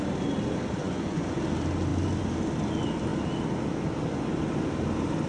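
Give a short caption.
Large fire trucks' diesel engines idling in a steady low hum, with city street traffic noise around them.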